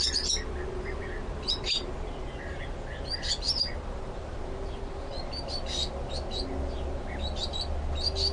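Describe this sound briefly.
Barn swallows calling: scattered short, sharp chirps.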